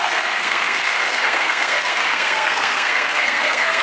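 A group of seated onlookers applauding steadily, a continuous clatter of many hands clapping, with a few voices calling out among it.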